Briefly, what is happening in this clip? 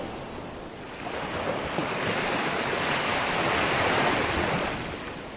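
Ocean surf, waves breaking and washing back in slow surges that swell and fade.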